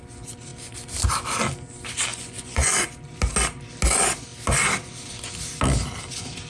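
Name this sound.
water tap, knife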